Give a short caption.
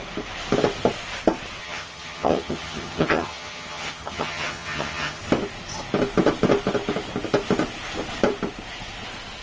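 Shredded cabbage and squid balls sizzling in a hot wok.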